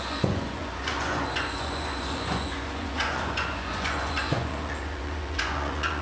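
NASA Valkyrie humanoid robot walking: its electric joint motors give short high whines and sharp clicks. A low knock comes with each footfall on the floor, about every two seconds, over a steady low hum.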